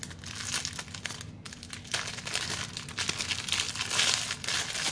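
Thin clear plastic wrapping crinkling and rustling between the fingers as it is handled and opened, louder from about one and a half seconds in and stopping suddenly near the end.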